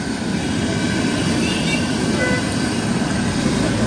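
Batter-coated garlic pieces deep-frying in a large wok of oil, a steady sizzle, over steady street traffic noise.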